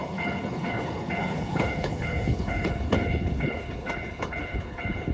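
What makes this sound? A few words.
level crossing bell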